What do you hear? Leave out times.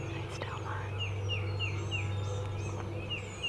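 Wild turkeys gobbling again and again, several rattling gobbles close together, with songbirds calling above them over a steady low hum.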